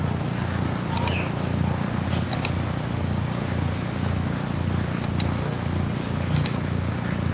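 A computer mouse clicked now and then, short sharp clicks in pairs, over a steady low hum.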